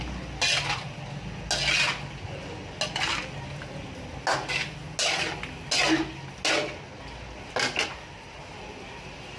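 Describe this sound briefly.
Slotted metal spatula scraping and clacking against a steel wok as squid pieces are stir-fried, over a faint steady sizzle.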